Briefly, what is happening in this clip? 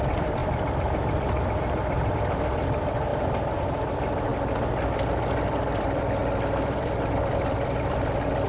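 Diesel engine of a narrow-gauge forest railway train running steadily under way, heard from on board the moving train.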